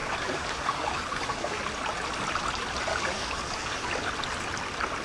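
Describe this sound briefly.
Steady babble and trickle of a small river's flowing water.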